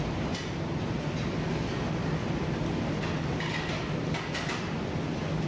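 Steady restaurant noise: a constant rumbling hum with a few clinks and knocks of utensils or dishes.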